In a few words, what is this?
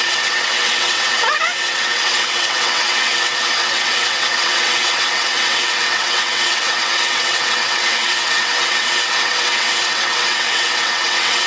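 metal lathe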